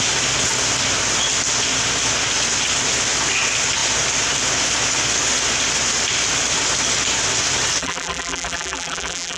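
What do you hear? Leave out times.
Steady rain falling on garden plants and leaves: a continuous even hiss with scattered drops ticking.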